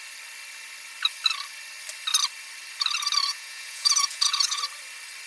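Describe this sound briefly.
Hot-air rework gun blowing steadily on full airflow as it heats the SIM slot to desolder it. Short, irregular scrapes and clicks come from a metal tool working against the circuit board.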